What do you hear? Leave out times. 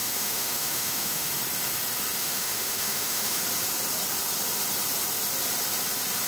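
Laser cutting machine at work cutting a brake disc: a steady, unbroken bright hiss.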